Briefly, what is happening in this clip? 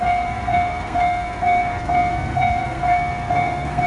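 Japanese railway level-crossing warning bell ringing in an even, quick stream of dings on one pitch, warning of an oncoming train.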